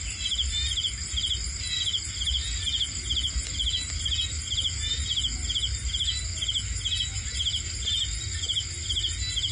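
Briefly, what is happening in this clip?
Night insects: crickets chirping in an even, repeating rhythm over a steady high-pitched insect trill, with a low rumble underneath.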